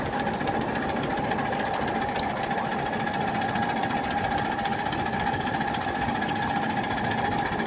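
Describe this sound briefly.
Miniature steam locomotive built by Station Road Steam running along a small-gauge track: a steady mechanical clatter of its wheels and motion.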